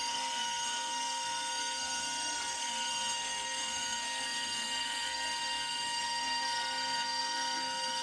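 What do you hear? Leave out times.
CNC router spindle running at a steady speed with a constant whine while its ball-nose bit carves walnut, the cut adding a fine rasp.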